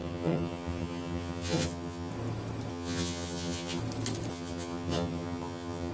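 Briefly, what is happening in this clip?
Eggs being lowered on a ladle into a pot of water: soft splashes and sloshing, with several light knocks of the ladle and eggs against the enamel pot.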